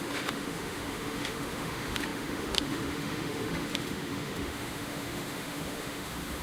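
Chicken skewers sizzling over charcoal on a disposable foil barbecue, with a few sharp crackles and pops scattered through, over a steady low hum.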